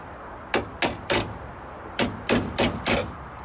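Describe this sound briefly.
Hammer tapping a small piece of sheet steel against a car's windshield pillar to shape the patch to the pillar's contour.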